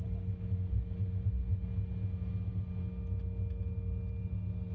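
Airliner cabin noise during the landing roll: a steady low rumble of the wheels and engines on the runway, with a faint steady whine over it.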